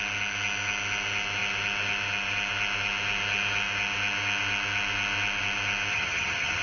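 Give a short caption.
Paramotor engine and propeller running steadily at constant throttle in flight: a continuous motor drone that holds the same pitch throughout.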